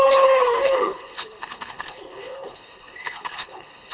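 A drawn-out animal cry lasting about a second, dropping in pitch as it dies away, followed by scattered light clicks.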